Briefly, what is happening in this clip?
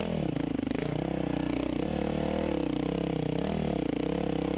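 Dirt bike engine running hard, its revs rising and falling constantly as it climbs a rough trail. Scattered knocks and rattles come from the bike going over rocks.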